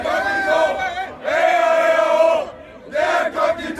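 A crowd of young men cheering and chanting together: two long drawn-out shouted calls, then shorter shouts after a brief lull near the end.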